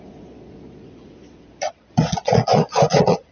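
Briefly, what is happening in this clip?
Pencil scratching on paper over a hard bench.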